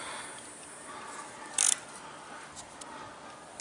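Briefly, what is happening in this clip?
A few separate metallic clicks and clinks from a Snap-on ratchet and wrench snugging the lock nut on a small engine's rocker arm.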